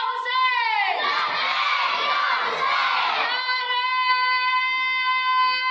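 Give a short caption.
Religious slogan-chanting: a man shouts long drawn-out calls through a microphone and loudspeakers, and a crowd shouts back in unison between them. There are two calls.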